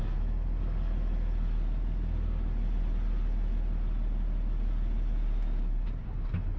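Dump truck's diesel engine running with a steady low rumble as the truck and pup trailer back up slowly. The rumble eases a little near the end, and a short knock comes just before the end.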